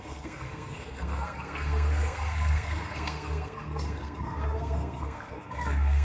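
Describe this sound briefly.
Chili sauce with octopus and squid simmering in a covered pan, faint bubbling under the lid, with patches of low rumble.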